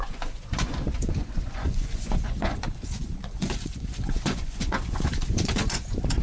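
Irregular knocks and slaps as a leopard shark in a landing net is handled on a boat deck, over a steady low wind rumble on the microphone.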